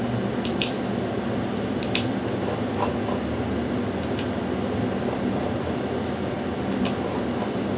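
Steady hum of the ultrasound scanner's cooling fan, with a scattering of faint short clicks from the console keys as measurement calipers are placed.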